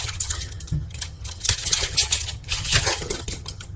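Foil wrapper of a baseball card pack being pulled open and crinkled by hand: irregular crackling, with a couple of soft thuds.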